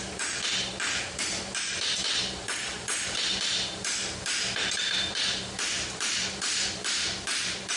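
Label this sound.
hammer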